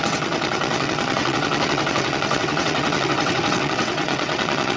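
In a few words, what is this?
motorcycle engine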